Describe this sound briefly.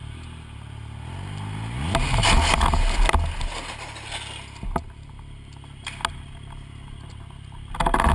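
Triumph Sprint GT motorcycle's three-cylinder engine running at walking pace, heard from a helmet camera, its pitch falling as the bike slows.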